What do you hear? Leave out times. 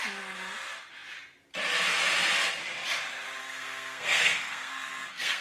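Battery-powered Maisto Tech McLaren P1 RC toy car's small electric drive motor whirring as it drives over a hardwood floor. It surges and eases again and again as the throttle is worked.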